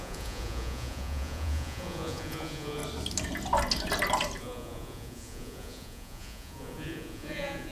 bonifazius, bürknerstr. - Heizung
defekte Heizung wird repariert / broken heating is beeing repaired.
4 December, 16:25